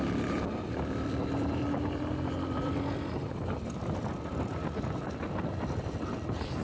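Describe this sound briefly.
Small single-cylinder motorcycle engine of a Honda Pop 100 running at riding speed, heard from on board with wind rushing over the microphone.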